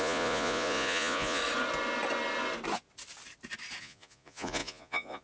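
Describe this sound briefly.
Light clicks and knocks of steel parts being handled.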